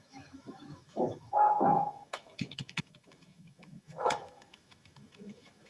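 A dog barking in short bursts in the background, a few barks about one and a half seconds in and one more near the end, with a brief run of keyboard clicks in between.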